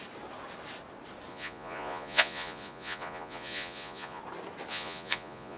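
A small metal-bladed shovel digging and scraping into deep, powdery snow, with scoops of snow tossed aside in a series of short scrapes and rustles; two sharper clicks stand out, about two and a half and five seconds in.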